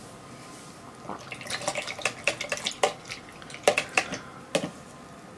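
A paintbrush being rinsed in a jar of water: an irregular run of small splashes and clicks, starting about a second in.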